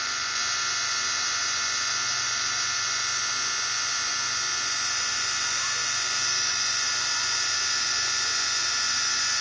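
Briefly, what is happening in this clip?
Small electric can motor of a homemade toy car running steadily as the car drives, a high-pitched electric whine.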